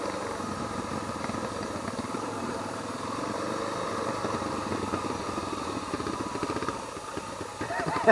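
Adventure motorcycle engines running at low speed on a dirt track, the engine note drifting gently up and down with the throttle. A few louder, short uneven sounds come near the end.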